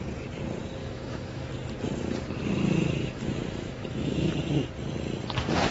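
Ginger cat purring close to the microphone: a low, steady rumble that swells louder twice in the second half. A brief sharp rustle near the end.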